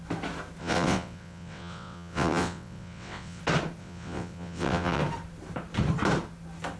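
Plastic storage box being handled: its lid lifted off and put back and its contents rummaged through, giving about six separate knocks and clatters spread over the few seconds.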